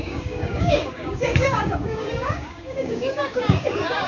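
Several high-pitched women's voices shouting and calling to one another across a football pitch during play, over a low outdoor rumble. There are a couple of short low thumps, one about one and a half seconds in and one near the end.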